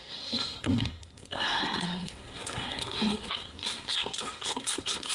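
Crab leg shell being snapped and picked apart, then crab meat being chewed close to the microphone, with a quick run of clicks and smacks in the second half.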